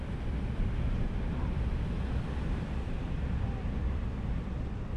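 Wind buffeting the microphone over the steady wash of rough surf.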